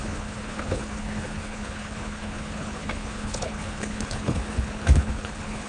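Scattered clicks and taps of a computer keyboard and mouse over a steady low electrical hum, the clicks coming closer together and louder about three and a half to four and a half seconds in.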